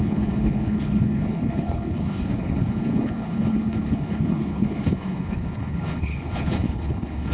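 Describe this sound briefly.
Peterbilt garbage truck with an Amrep side-loader body, its natural-gas engine running and rising and falling in pitch as it drives.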